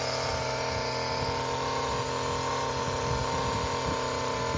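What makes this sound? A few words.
engine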